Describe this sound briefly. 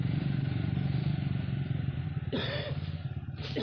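A small engine running with a steady drone that fades gradually away.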